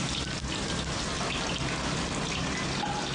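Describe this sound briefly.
Sliced onions sizzling and crackling steadily as they fry in desi ghee in a large metal pot, stirred with a spoon.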